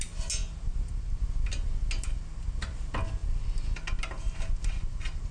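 Steel spanner and hand tools working the upper ball joint nut of a Land Cruiser 200's front suspension as it is loosened: a run of irregular sharp metallic clicks and taps over a steady low rumble.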